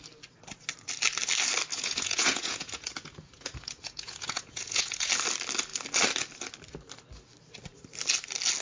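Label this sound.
card pack wrapper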